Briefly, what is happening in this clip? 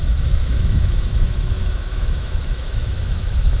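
Steady low rumble of a motorcycle riding along a rough, potholed country lane: wind buffeting the microphone mixed with the engine and tyres.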